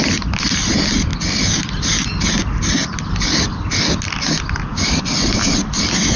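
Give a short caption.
Spray hissing on and off in many short, irregular bursts.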